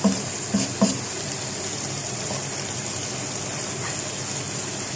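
Chicken pieces frying with a steady sizzle in a frying pan while a wooden spatula stirs them, knocking against the pan three times in the first second or so.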